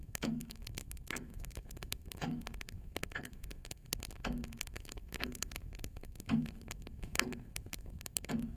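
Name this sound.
clock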